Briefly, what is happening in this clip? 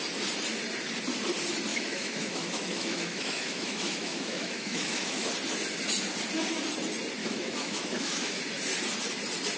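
A long rake of BCNA covered freight wagons rolling steadily past close by: a continuous rumble of steel wheels on rail, with occasional sharper clacks as the wheels cross rail joints.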